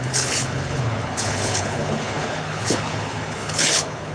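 Steel trowel scraping and slapping wet cement into holes in an old stone foundation, laying on the first coat: several short scrapes and a sharp tap about two and a half seconds in. A steady low hum runs underneath.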